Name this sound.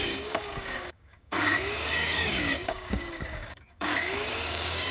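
hand saw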